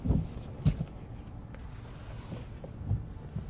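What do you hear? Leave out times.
Steady low rumble inside a waiting car's cabin, its engine idling, with a few soft low thumps.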